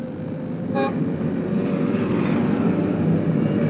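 Street traffic noise, growing a little louder, with a brief car-horn toot about a second in.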